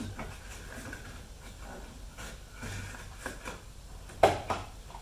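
Scattered light clicks and knocks from hands working on the wiring harness and metal brackets under a car's dashboard. The sharpest is a quick double knock about four seconds in.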